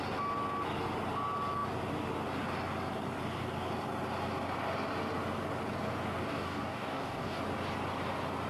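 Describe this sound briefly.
Heavy construction machinery running steadily.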